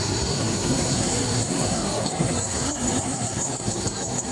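Power drill running steadily with a long bit boring through the mounted elephant's hide at the tusk socket, drilling for the pins that hold the new fiberglass tusk. A steady whine sits over a grinding noise.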